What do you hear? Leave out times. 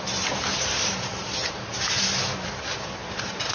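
Pages of a thick album photobook being turned by hand: a few soft paper rustles and slides over a faint steady hum.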